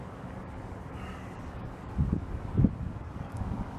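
Outdoor background of wind on the microphone and road traffic: a steady low rumble, with two dull thumps a little after halfway.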